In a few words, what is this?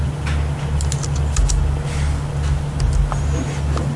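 computer keyboard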